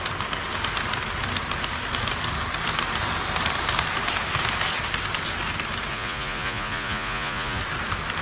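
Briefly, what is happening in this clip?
HO-scale model trains rolling past on sectional track: a KiHa 40-series diesel railcar set and a train of tank wagons, their wheels giving a steady rattling whir over the rails.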